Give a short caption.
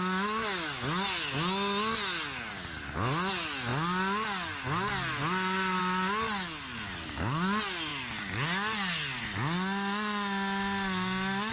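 Chainsaw limbing a felled birch: the engine revs up to full throttle and drops back again and again as each branch is cut.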